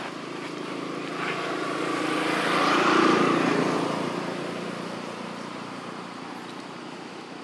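Engine of a passing vehicle running, growing louder to a peak about three seconds in, then fading away.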